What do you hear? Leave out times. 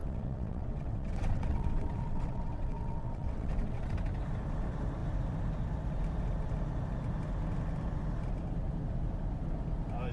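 Steady low drone of a semi truck's engine and road noise heard inside the cab while cruising on the highway.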